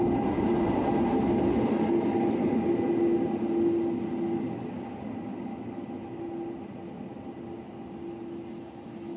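Electric-hauled passenger train at the platform: a steady rumble with a held whine of a few fixed pitches. It is loudest at first and grows quieter from about halfway.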